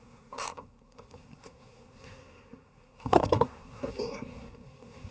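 Sharp clicks and knocks of hand tools and plastic dash trim as the trim screws are put back in: a couple of single clicks at the start and a loud quick cluster of clicks about three seconds in.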